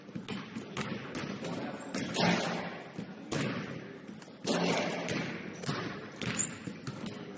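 Basketballs bouncing on a hardwood gym floor in irregular thuds, several louder ones ringing out with a long echo in the large gymnasium.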